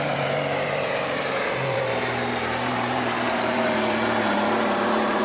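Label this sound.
truck engine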